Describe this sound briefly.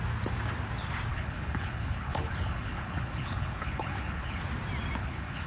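Tennis ball struck by rackets during a doubles rally.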